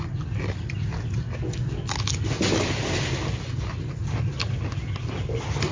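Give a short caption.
A person chewing raw cucumber and pork fat close to the microphone.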